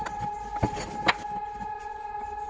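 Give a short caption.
Civil defence warning siren sounding for a test, holding a steady tone with overtones in the background. Over it come several sharp taps and knocks of wooden handle blanks and a screwdriver blade being handled on a workbench.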